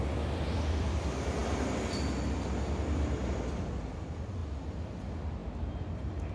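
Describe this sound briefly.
City street traffic.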